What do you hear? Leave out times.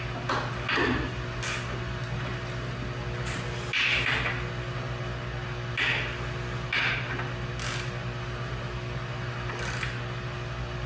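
Sharp metallic clanks and clinks of a hand wrench working a fitting on the steel frame of a 1971 Bobcat M600 skid steer.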